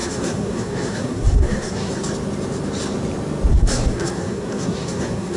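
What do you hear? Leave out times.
Felt-tip marker writing on paper in short strokes.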